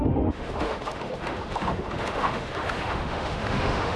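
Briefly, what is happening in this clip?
Muffled underwater gurgling and rushing as the sea kayak is submerged.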